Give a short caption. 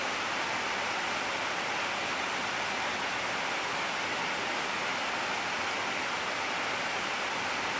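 Steady, even hiss of noise that does not change, with no other sounds in it.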